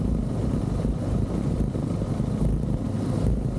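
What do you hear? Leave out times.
KTM 390 Adventure's single-cylinder engine running steadily under way at low road speed over a rough, broken road, with wind and road noise over it.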